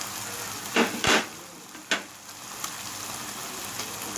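Onion-and-spice masala paste sizzling steadily in oil in a frying pan. Three sharp knocks come about a second, a second and a quarter, and two seconds in.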